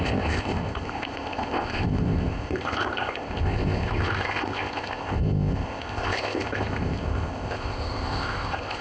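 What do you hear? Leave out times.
Water slapping against a kayak's hull and wind on the microphone, with scattered knocks and clicks throughout.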